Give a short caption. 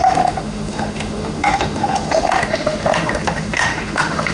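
A drink being poured from a copper cocktail shaker into a hammered copper mug, with scattered clinks of metal and drips of liquid.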